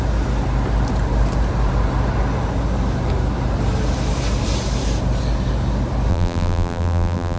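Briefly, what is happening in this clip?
Steady low rumble heard inside a car's cabin while it sits stopped in traffic.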